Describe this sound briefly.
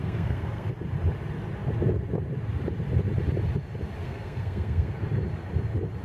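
Rail rescue-train vehicle PRT.00 03 running past while hauling a string of empty flat wagons, its engine hum and rolling noise fading as it moves away.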